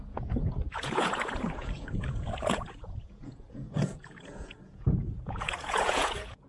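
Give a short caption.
Water splashing and sloshing beside a boat as a barramundi held in the water by its jaw is released, with a few louder splashes and scattered knocks and thumps of handling on the boat.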